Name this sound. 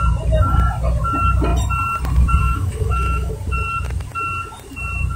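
excavator alarm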